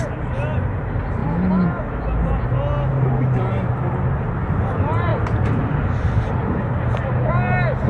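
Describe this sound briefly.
Scattered shouts and calls from players and people along the sideline, over a steady outdoor wash of noise on an open field.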